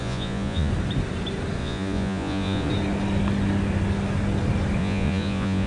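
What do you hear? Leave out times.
Outdoor ambience: a steady low hum like a distant motor, with a low rumble of wind.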